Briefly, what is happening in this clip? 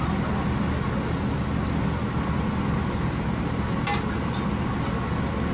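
Veggie omelet and home fries sizzling in butter on a commercial flat-top griddle, over a steady low hum.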